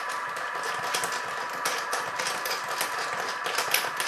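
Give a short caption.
Small metal wheel nuts being spun on by hand and run down the threaded bolts of a scooter wheel hub: a continuous run of irregular light metallic clicks and ticks, over a steady high hum.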